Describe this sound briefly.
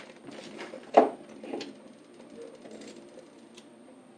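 Clicks and taps of a Square D QO double-pole circuit breaker being handled and fitted in a breaker panel.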